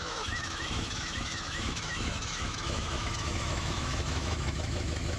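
Starter cranking the old Ford F350's V8 steadily on gas gravity-fed from a jerry can, the engine turning over without settling into a run.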